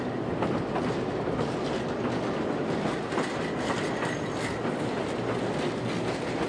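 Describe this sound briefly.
Kurobe Gorge Railway trolley train running along the track, a steady rumble of wheels on rail with clickety-clack over the rail joints.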